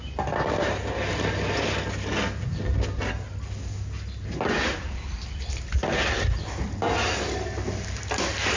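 Metal shovel scraping across a wet concrete floor, a series of separate scrapes and knocks, the loudest about four and a half seconds in.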